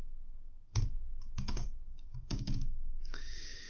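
Keystrokes on a computer keyboard, typed in short irregular runs.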